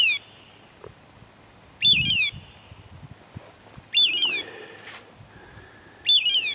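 A short, high, bird-like screech with quick falling notes, repeated four times about every two seconds and identical each time.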